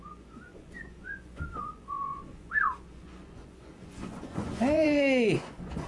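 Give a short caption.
A man whistling a short tune.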